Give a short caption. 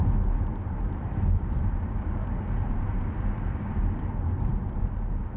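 A car driving.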